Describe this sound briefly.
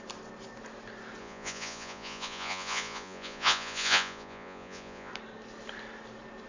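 Crinkling and tearing of a Topps baseball card pack wrapper as it is handled and ripped open by hand, in irregular clusters of sharp crackles.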